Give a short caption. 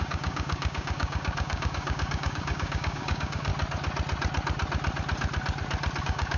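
Single-cylinder diesel engine of a HINOTA HG Gold 155 DI two-wheel walking tractor running under load while it pulls a plough through dry soil.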